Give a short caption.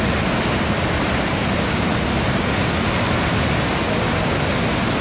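Cumberland Falls, a broad waterfall on the Cumberland River, pouring over its ledge: a steady, even rush of falling water that fills the whole sound, with no rise or fall.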